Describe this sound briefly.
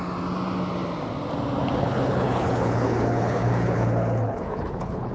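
2022 Toyota Tundra TRD Pro, twin-turbocharged 3.4-litre V6 hybrid, driving over a dirt trail, with steady engine hum and tyre noise on the dirt. It grows louder as the truck approaches.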